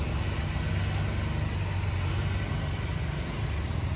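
Six-wheeled ATV's engine running steadily while riding.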